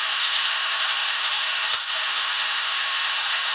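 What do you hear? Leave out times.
Ripe bananas being peeled by hand and broken into a glass bowl.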